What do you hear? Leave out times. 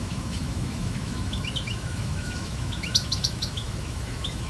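European goldfinches calling: short, high twittering chirps in three brief bouts.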